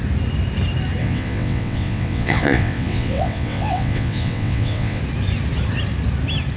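Scattered bird chirps over a steady low rumble, with one sharp click about two seconds in.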